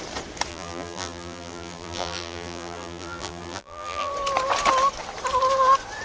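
Chickens clucking, faint at first; from about four seconds in, drawn-out held calls repeat several times.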